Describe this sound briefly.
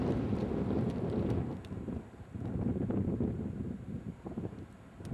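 Wind gusting across the camera microphone on an exposed cliff top.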